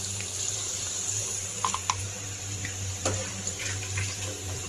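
Hot oil sizzling steadily in a kadhai as deep-fried chicken pieces are lifted out, with a few light clicks of the steel slotted spoon.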